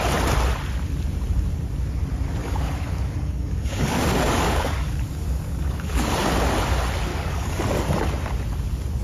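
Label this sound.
waves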